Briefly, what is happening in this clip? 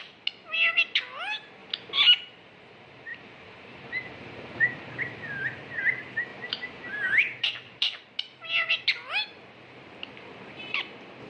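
Rose-ringed parakeet calling.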